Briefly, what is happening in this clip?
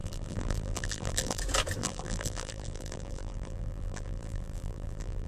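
A car running: steady low engine and road rumble.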